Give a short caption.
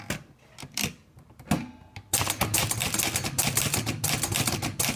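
Olivetti Lettera 32 manual portable typewriter being typed on: fast runs of key strikes broken by short pauses.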